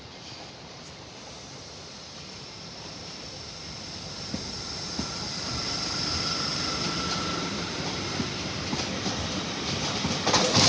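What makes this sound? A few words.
passenger train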